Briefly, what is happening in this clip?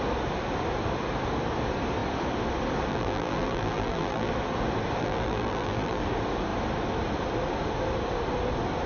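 Heavy rain pouring steadily, a constant even hiss with no breaks.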